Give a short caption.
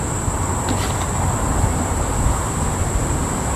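Steady high-pitched chorus of crickets, with a few faint light clicks.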